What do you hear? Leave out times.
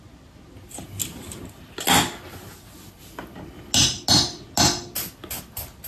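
Metal hand tools handled and set down on a workbench.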